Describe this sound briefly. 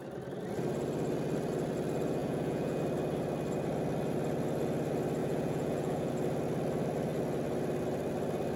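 Bernina B 790 Plus sewing machine stitching steadily at speed, sewing a fabric tie onto a cloth mask.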